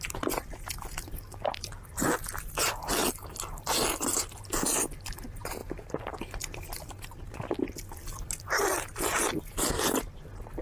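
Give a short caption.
Close-miked eating: a roasted whole bird being torn apart by hand and its meat bitten and chewed, with irregular crunches and longer tearing sounds.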